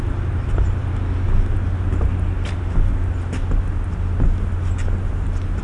Wetlands area and elevated boardwalk, Heritage Park Trail, Smyrna, GA, USA - Traversing the boardwalk
Crossing over the wooden boardwalk at the Heritage Park Trail. Footsteps on wooden planks can be heard throughout. The zipper on my sweatshirt jangled during the walk and got picked up on the recording. A few breaths can also be heard, but I did what I could to keep myself out of the recording.
[Tascam Dr-100mkiii w/ Roland CS-10EM binaural microphones/earbuds]